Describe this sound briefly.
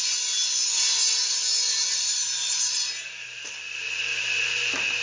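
Radial arm saw running with a steady motor whine while its blade cuts pallet wood into triangle pieces.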